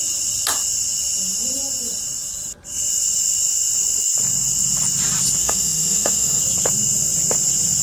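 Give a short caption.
Steady high-pitched chirring of crickets, with scattered small clicks as the metal parts of a miniature model train are coupled by hand.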